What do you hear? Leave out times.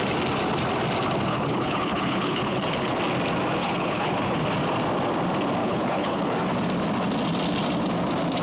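Automatic car wash heard from inside the car: a steady rush of water and foam spraying onto the glass over the hum of the wash machinery.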